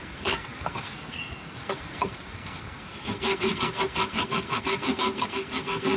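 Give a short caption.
A hand tool rasping along a pressure-treated pine board: a few separate strokes.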